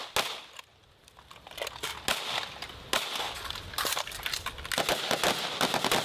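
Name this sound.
gunfire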